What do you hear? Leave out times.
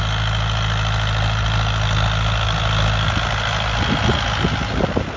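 Farm tractor's diesel engine running steadily as it pulls a disc harrow across ploughed soil.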